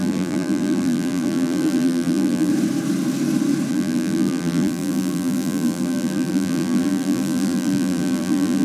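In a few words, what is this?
coffee roaster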